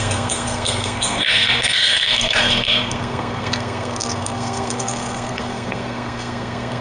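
Steady even ticking of an Omega Seamaster De Ville's mechanical movement, beating at 18,000 per hour on a timegrapher's microphone clamp. About a second in it gives way to loud scraping and rattling as the watch and its metal bead bracelet are pulled out of the clamp, followed by a few light clicks.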